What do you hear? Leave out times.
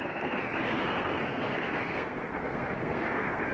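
Wind rushing over a bicycle-mounted camera's microphone while riding along a road, steady throughout.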